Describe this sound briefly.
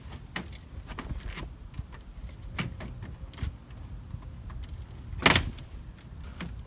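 Plastic front grille of a B7 Volkswagen Passat being worked loose and pulled out: a string of irregular sharp plastic clicks and knocks as its slide-in retaining clips let go, with about six loud clacks among many faint ones.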